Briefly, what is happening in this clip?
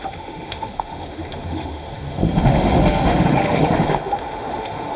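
Scuba diver's regulator breathing, recorded underwater: three hissing inhalations and, between them, several rumbling bursts of exhaled bubbles, repeating at a slow breathing pace.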